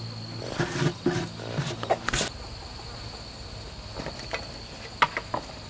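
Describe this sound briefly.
An insect trills steadily on one high thin note.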